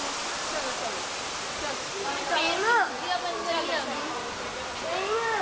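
Steady rush of water falling from a large indoor waterfall, with a high voice rising and falling about halfway through and again near the end.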